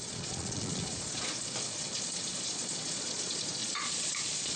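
Chopped onions sizzling in hot oil in a pressure cooker pan, a steady frying hiss. About four seconds in a spatula stirs them, knocking against the metal pot a couple of times.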